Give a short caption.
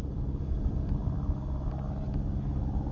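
A 1942 de Havilland Tiger Moth's four-cylinder Gipsy Major engine running steadily as the biplane flies past.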